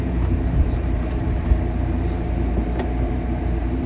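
Steady low mechanical hum, with faint clicks from the transmission cooler line fittings being pushed and worked by hand at the radiator. The clearest click comes about three seconds in.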